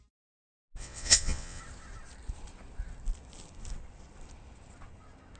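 Leafy spearmint stems rustling and snapping as they are picked by hand. The sound starts about half a second in with a sharp click, then goes on as scattered small clicks and rustling.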